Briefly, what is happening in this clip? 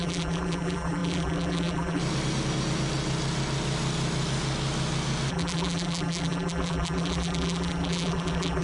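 Portable band sawmill engines running steadily.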